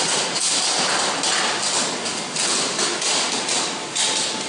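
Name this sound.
footsteps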